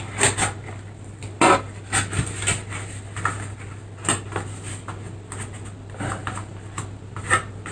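Cardboard CD longbox being handled and glued with a glue stick: faint scattered rubs, taps and rustles, with one sharp click about one and a half seconds in.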